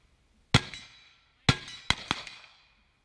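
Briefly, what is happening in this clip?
Five carbine gunshots.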